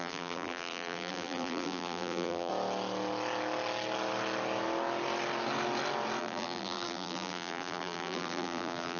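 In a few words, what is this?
motorboat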